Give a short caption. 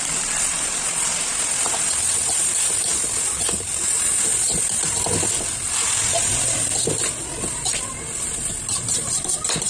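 Watercress sizzling in a hot metal wok as it stir-fries.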